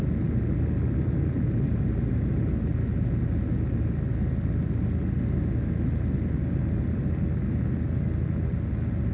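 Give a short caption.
Steady drone of a light aircraft's engine in flight: a constant low hum with several steady tones and an even rushing noise over it, never changing in level.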